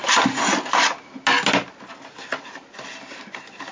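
Metal ruler rubbing and scraping against cardstock inside a paper gift box as the glued base is pressed down: a few short scrapes, the loudest about one and a half seconds in, then fainter rubbing of card.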